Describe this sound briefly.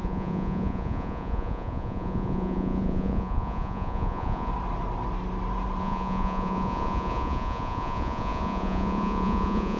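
Car engine heard from inside the cabin while lapping a race track. The engine note climbs in pitch several times under acceleration and falls back at each shift or lift, under steady heavy road and wind noise.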